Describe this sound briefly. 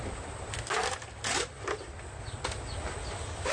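Wood being struck and split by hand.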